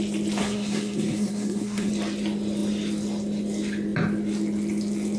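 Tomato sauce simmering in a frying pan, a faint bubbling with small pops over a steady low hum. About three and a half seconds in, a wooden spoon stirs the sauce with a brief scrape against the pan.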